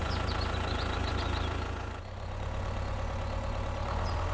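Tractor engine idling steadily at low revs, dipping briefly about two seconds in before settling back to the same even running.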